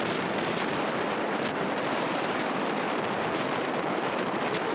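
Wind rushing over the microphone of a moving motorbike, a steady, even roar of noise mixed with road noise.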